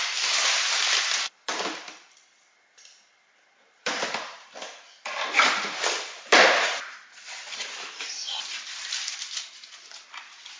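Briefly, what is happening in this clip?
Plastic wrapping and plastic bags crinkling and rustling, with cardboard packaging handled, as a new Dyson V7 stick vacuum is unpacked from its box. The crackling comes in loud, irregular bursts.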